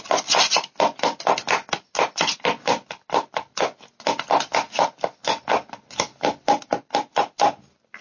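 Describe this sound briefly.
Rapid, rhythmic knocking of a kitchen tool crushing the tamarind chutney ingredients by hand.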